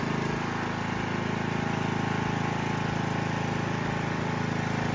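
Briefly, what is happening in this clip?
John Deere riding lawn mower's engine running steadily, its note shifting a little late on.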